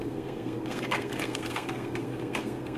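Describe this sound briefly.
A clear plastic bag of small plastic doll accessories being handled and pulled open by hand: irregular crinkling and small clicks and taps. A steady low hum runs underneath.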